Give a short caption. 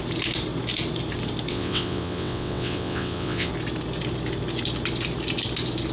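Pembroke Welsh Corgi chewing a hard beef tendon chew: irregular crisp crunches and cracks as she bites down, coming in bursts with pauses between. A steady low hum runs underneath.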